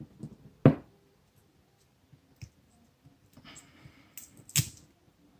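Sharp clicks and knocks of 18650 lithium-ion cells being handled and stood upright on a tabletop, the loudest about half a second and half a second in and again about four and a half seconds in, with a brief rustle just before the last.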